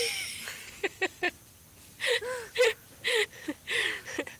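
A person's breathy laughter and gasps. A sharp loud burst opens it, three short clicks follow about a second in, and from about halfway there is a run of short laughs, roughly two a second.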